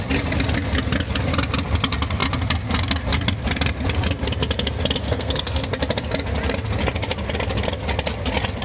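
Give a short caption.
Chevy Cobalt drag car's V8 idling with a loose, lumpy rumble.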